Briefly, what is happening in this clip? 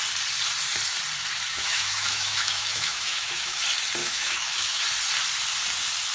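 Pork belly pieces and onion sizzling in oil in a wok, stirred with a spatula that scrapes and clicks against the pan.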